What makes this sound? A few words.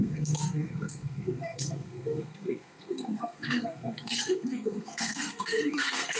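toy parts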